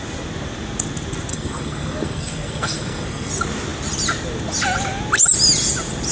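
Young long-tailed macaques squealing in short, high-pitched cries with quick up-and-down pitch sweeps. The cries start faint about halfway through and grow louder, with the loudest near the end.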